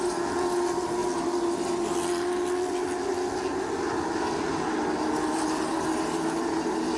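A field of race cars' engines running at speed around a short oval, a loud, steady drone whose pitch holds nearly level, dipping slightly near the end.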